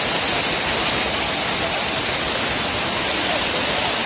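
Heavy downpour of rain, a steady even hiss of rain falling on wet ground and tarpaulins.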